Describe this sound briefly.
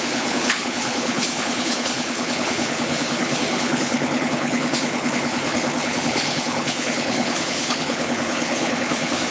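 Industrial paper tube rolling machine running steadily, a continuous mechanical clatter over a low hum.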